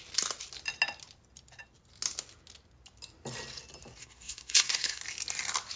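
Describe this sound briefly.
Crisp fried papdi crushed between the fingers and crumbled over the chaat, crackling in two bouts.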